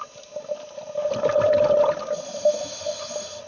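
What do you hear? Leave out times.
Scuba diver breathing through a regulator underwater: a hissing inhale.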